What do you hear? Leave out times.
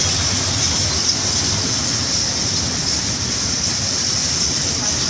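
A train of open freight wagons rolling past close alongside: a steady rumble of steel wheels on rail with a continuous high-pitched hiss over it.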